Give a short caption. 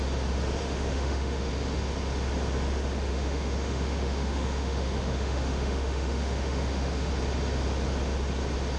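Steady drone of a Grumman Tiger's 180 hp four-cylinder Lycoming engine and propeller, heard inside the cabin along with airflow noise, running evenly without change.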